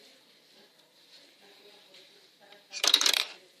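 A Playmobil figure falling on the plastic toy stairs: one short, loud plastic clatter about three seconds in, after a stretch of faint background murmur.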